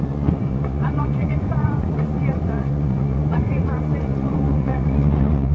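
Steady low rumble of a moving vehicle's engine and tyres on the road, heard from inside the vehicle. The low engine hum grows louder and steadier near the end.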